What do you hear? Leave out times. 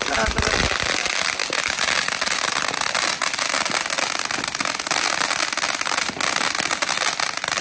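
A small children's ground fountain firework, rated to about 4 metres, hissing and crackling densely with rapid sharp pops.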